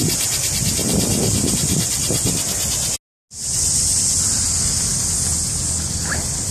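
Insects trilling steadily and high-pitched, with footsteps and rustling on soil underneath in the first half. All sound cuts out for a moment a little over two and a half seconds in, then the insect trill carries on alone.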